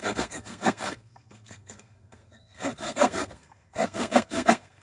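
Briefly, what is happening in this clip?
Silky Pocket Boy folding saw cutting through a thin pine pallet board, fast back-and-forth strokes in several runs with short pauses between.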